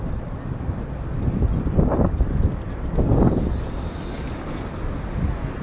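City street traffic going by, with swells as vehicles pass about two and three seconds in. A thin high whine joins about halfway through.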